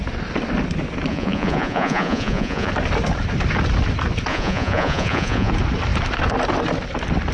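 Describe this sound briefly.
Mountain bike riding fast down a loose gravel and dirt trail.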